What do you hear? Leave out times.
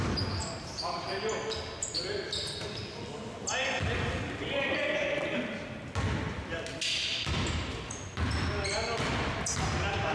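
Basketball game sounds echoing in a large indoor hall: a ball bouncing on the wooden court, short high shoe squeaks and players' voices.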